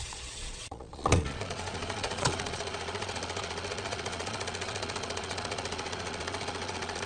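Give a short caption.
Film projector running.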